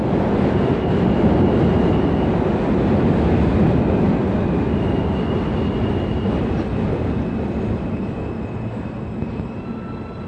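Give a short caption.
R160B subway train with Alstom propulsion pulling into an elevated station.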